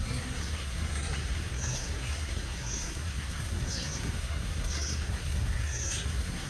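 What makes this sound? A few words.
ambient noise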